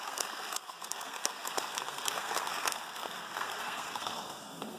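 Audience applauding, a dense patter of clapping that thins and dies away near the end.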